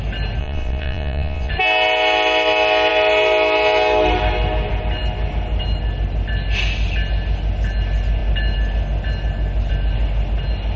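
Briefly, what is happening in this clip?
Diesel freight locomotive's multi-chime air horn sounding four blasts in the grade-crossing pattern, long, long, short, long, with the last the longest.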